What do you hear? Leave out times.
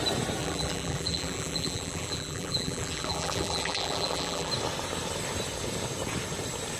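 Balls of sweet maida bonda batter frying in hot oil in an iron kadai with a faint, steady sizzle.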